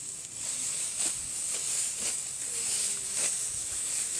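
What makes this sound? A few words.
sickle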